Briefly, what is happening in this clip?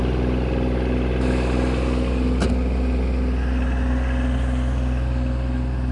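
Bobcat MT85 mini track loader's diesel engine running steadily.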